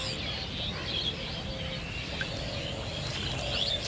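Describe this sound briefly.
Outdoor pond-side ambience: many small birds chirping, with a few lower calls, over a low steady background rumble.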